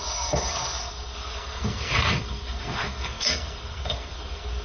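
Two sharp clicks about three seconds apart, with a short rustle between them, from hands working a propane bottle and burner at the firebox of a model hot air engine while lighting it.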